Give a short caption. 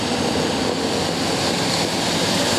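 Tractors and cars driving past on a road.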